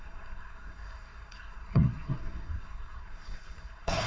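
A single dull knock about two seconds in, followed by a fainter one a moment later, over a steady low background hum.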